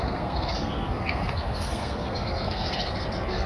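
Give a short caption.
Small birds chirping and twittering over a steady low background rumble.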